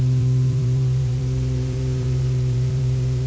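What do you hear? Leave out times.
Cabin drone of a Britten-Norman Trislander in flight: its Lycoming O-540 six-cylinder piston engines and propellers running, a loud steady hum with several fixed tones.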